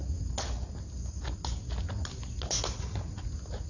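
A takraw ball being kicked back and forth, a sharp smack about once a second at irregular intervals, with a steady high-pitched whine underneath.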